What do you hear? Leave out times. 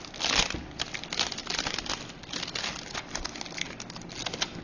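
Clear plastic shrink-wrap crinkling and crackling in irregular bursts as hands peel it off a cardboard box.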